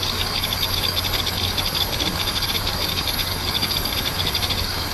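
Steady background noise: a low mains-type hum and hiss, with a fast, faint high-pitched ticking that runs without a break.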